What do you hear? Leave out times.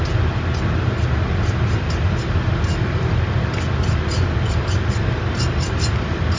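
Paintbrush dry-brushing paint onto a painted tumbler.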